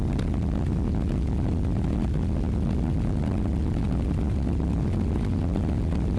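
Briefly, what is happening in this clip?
Wind buffeting the microphone of a camera mounted outside on a moving car. It makes a loud, steady low rumble with no clear engine note.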